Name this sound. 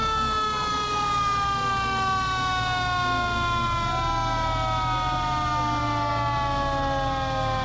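siren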